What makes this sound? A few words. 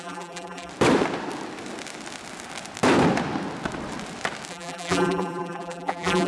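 fireworks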